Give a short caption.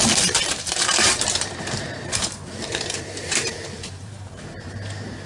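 A trading-card pack's foil wrapper being torn open and crinkled by hand.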